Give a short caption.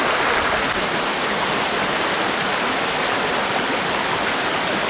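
Shallow, rocky creek running over stones and small riffles.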